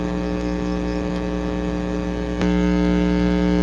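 Steady electrical hum with many evenly spaced overtones, stepping up in loudness about two and a half seconds in.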